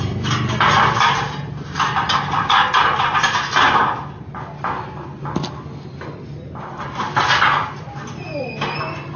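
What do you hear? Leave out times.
Steel tie wire being wrapped and twisted with pliers around crossed rebar lying in a metal channel form: irregular metallic scrapes and clicks.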